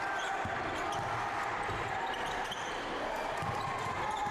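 A basketball bouncing a few times on a hardwood gym court, under the steady noise of a crowd talking in the stands.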